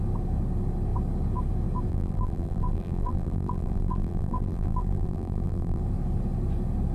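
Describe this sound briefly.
Steady low rumble of the BMW 640d idling, heard from inside the cabin.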